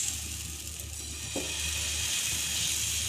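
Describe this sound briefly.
Besan (gram flour) batter sizzling steadily in an oiled nonstick pan as it is poured and spread with a ladle.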